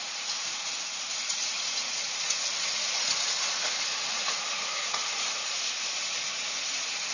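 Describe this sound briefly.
Märklin H0 model trains running on the track.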